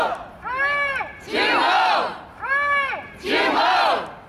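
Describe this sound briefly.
Call-and-response protest chant. A woman shouts a short slogan through a handheld megaphone, each call rising and falling in pitch, and the crowd shouts back at once.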